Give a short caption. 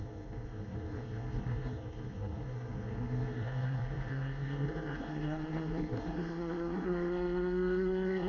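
Racing kart's two-stroke engine at high revs, heard from on board.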